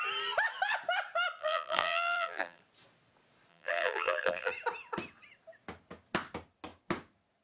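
Two young men burst out laughing in two bouts, the first long and loud. After that comes a run of about a dozen sharp knocks, roughly three a second, that carries on to the end.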